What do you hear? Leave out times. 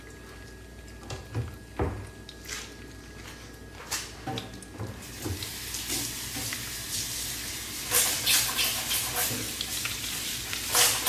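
Curry powder frying in hot oil in a cast-iron pan: scattered crackles and a few low thuds.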